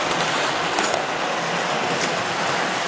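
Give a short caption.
Model trains running on the layout close by.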